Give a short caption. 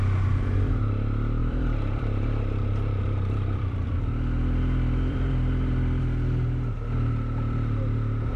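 Motorcycle engine running while riding.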